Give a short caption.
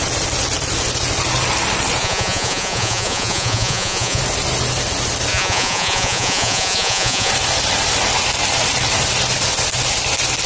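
Babru (sweet wheat-flour batter dumplings) deep-frying in hot oil in a kadhai: a steady sizzle.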